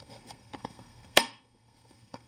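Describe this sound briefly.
Plastic blister pack on a cardboard backing card being handled and turned over: scattered crinkles and clicks.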